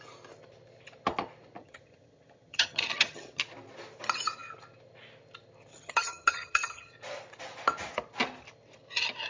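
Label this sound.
chopsticks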